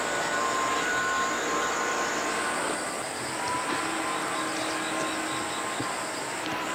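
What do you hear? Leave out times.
Outdoor ambience: a steady high-pitched buzz over a constant background rumble, with a few faint steady tones.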